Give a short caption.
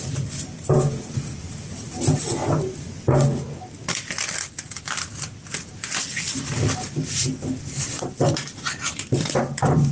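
A deck of tarot cards being shuffled by hand: irregular riffling and slapping of card against card, with sharp clicks and soft rustles, some louder knocks now and then.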